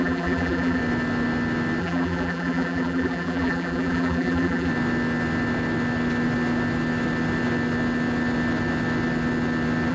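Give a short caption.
Steady cabin noise of an Airbus A320 in flight, heard from a window seat over the wing: the jet engines and rushing air make an unchanging drone with a few held humming tones.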